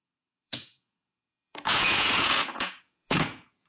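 A Jenga tower of wooden blocks collapsing onto a wooden tabletop: one sharp wooden click, then about a second in a loud clatter of blocks that lasts most of a second, followed by a click and a smaller clatter as the last blocks fall.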